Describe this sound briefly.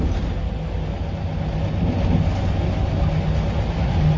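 Scania L94UB bus's nine-litre five-cylinder diesel engine heard from inside the saloon while under way: a steady low drone whose pitch rises and falls a little.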